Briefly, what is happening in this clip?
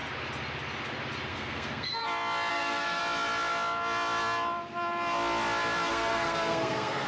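Southern Pacific diesel freight locomotives working upgrade, a steady heavy engine rumble as the train approaches.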